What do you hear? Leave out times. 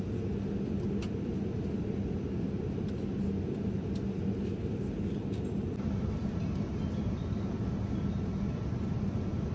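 Airliner cabin noise in cruise flight: a loud, even low rumble of the engines and airflow, with a steady hum underneath.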